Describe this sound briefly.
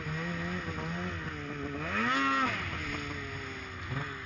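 Two-stroke snowmobile engines running.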